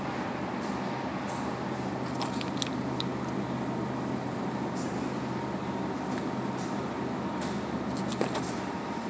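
Steady low machine hum of supermarket refrigerated produce cases and air handling, with a few light crinkles of a plastic sachet being handled.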